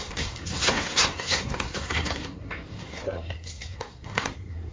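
Handling noise from a stainless steel wire fryer basket being turned over and fitted with its handle: a scatter of light clicks, rattles and rustles.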